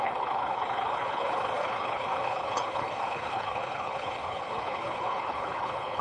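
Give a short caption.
A vehicle engine running steadily close by.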